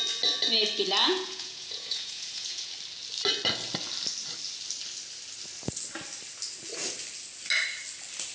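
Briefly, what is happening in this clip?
Food sizzling in a pan as it is stirred, with a spoon scraping and knocking against the pan.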